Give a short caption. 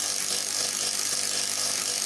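Catpower 4226 cordless impact driver boring into a wooden beam with a 35 mm self-cut wood bit.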